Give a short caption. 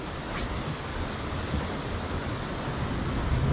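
Ocean surf breaking and washing against the foot of a rocky cliff, a steady rushing with wind buffeting the microphone.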